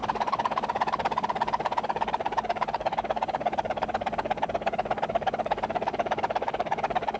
elastic wind wave. thanks Milos!